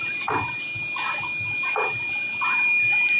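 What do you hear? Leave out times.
Multimeter continuity beeper sounding a steady high tone, showing that the pressure switch's common and NC contacts are still closed.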